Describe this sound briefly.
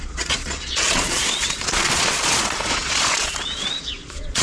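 Paper lime sack rustling and a scoop scraping as hydrated lime is scooped into a tub of sand for mortar.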